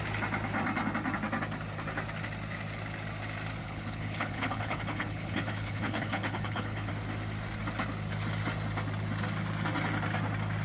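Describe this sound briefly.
Diesel engine of a CAT 301.7D mini excavator running steadily.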